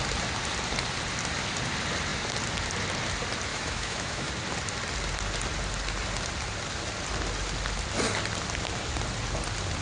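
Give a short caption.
Steady rain falling on wet ground, an even patter with a few sharper ticks scattered through it.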